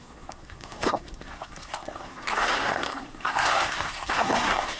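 Hands and feet sloshing and splashing in shallow muddy water while groping for fish by hand, in noisy bursts through the second half. There is one sharp knock about a second in.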